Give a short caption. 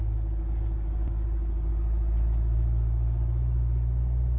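GM Scenicruiser bus's two-stroke Detroit Diesel engine idling steadily.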